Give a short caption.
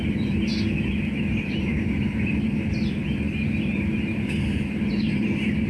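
Birds chirping in scattered short calls over a steady low background hum, in a dawn chorus.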